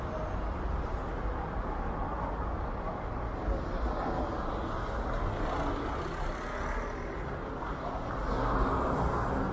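Street traffic: cars drive past close by. A city bus goes by near the end, the loudest moment.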